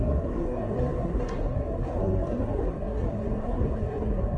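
Steady low rumbling background noise, with a few faint light ticks about one to three seconds in.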